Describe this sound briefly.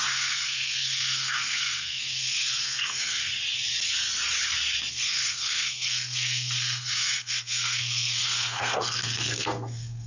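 Hands rubbing over a sheet of paper laid on a painted gel printing plate, burnishing it to pull a monoprint.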